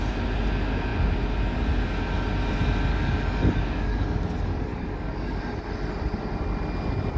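TGV high-speed trainset humming steadily at the platform: a constant electric drone with several held tones over a low rumble.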